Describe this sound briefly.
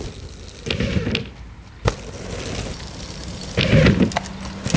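Mountainboard riding: the board's wheels rolling over grass and the board knocking and grinding on a metal rail and kicker ramp, with a few sharp knocks from landings or impacts.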